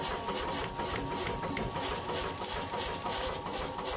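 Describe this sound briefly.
Power hammer (maglio) running and striking hot iron on its anvil in rapid, repeated blows over the steady hum of its motor.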